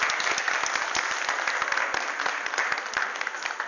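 Audience applauding, dense clapping that thins out slightly near the end.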